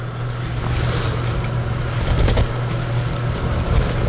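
Steady low hum with low rumbling handling noise, and a few light clicks about two and a half seconds in and again at the end, as the plastic dropper-post remote lever and its clamp are handled on the handlebar.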